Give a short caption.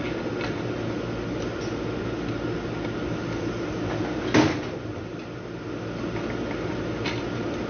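Metal clicks and scrapes from a screwdriver prying out the underdrive clutch pack of an automatic transmission.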